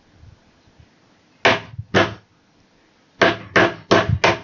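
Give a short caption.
Sharp knocks of a fidget spinner being banged against a hard surface to force out its centre bearing. About seven spaced knocks.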